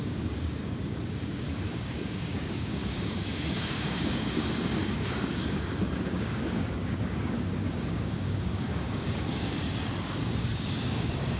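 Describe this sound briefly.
Freight train cars rolling past: a steady low rumble of wheels on rail, with brief high-pitched wheel squeals now and then.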